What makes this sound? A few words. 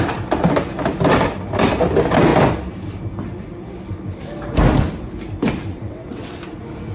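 refrigerator door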